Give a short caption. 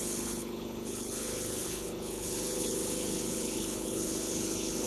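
Air spray gun spraying contact adhesive: a loud hiss in long bursts, broken off briefly several times as the trigger is released and pulled again, over a steady low hum.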